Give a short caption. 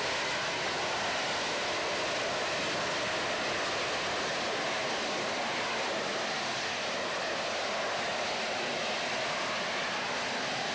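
AV-8B Harrier's Rolls-Royce Pegasus turbofan running at high power to hold the jet in a hover: a loud, steady jet noise with faint tones that slowly drift up and down.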